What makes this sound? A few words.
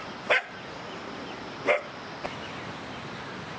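dog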